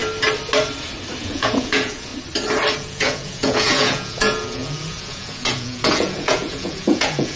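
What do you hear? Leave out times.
Chopped onions and green chillies being mixed by hand in a stainless steel bowl: irregular scraping and clinking of the bowl, some knocks leaving a short metallic ring.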